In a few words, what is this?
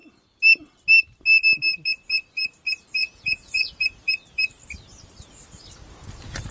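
quail call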